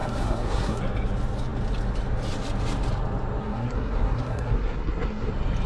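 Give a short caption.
Steady low hum of a car running, heard from inside the cabin.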